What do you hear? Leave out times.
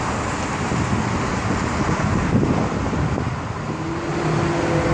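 Road traffic on a multi-lane city street: a steady rush of passing cars.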